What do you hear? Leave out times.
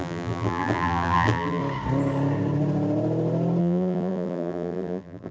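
Competition car's engine pulling hard through a bend with its tyres skidding, the note climbing steadily through the revs.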